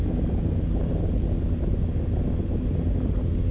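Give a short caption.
Benelli 600 GT motorcycle's inline-four engine running at a steady cruise, heard under heavy wind noise on the microphone.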